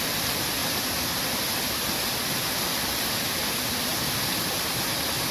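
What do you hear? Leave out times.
Garden fountain: several tall water jets splashing steadily into a pool, a constant even rush of falling water.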